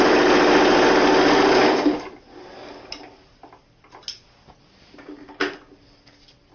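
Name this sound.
sewing machine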